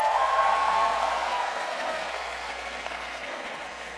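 A large audience applauding, loudest about a second in and then slowly dying away.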